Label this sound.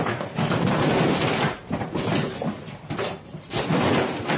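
plastic bag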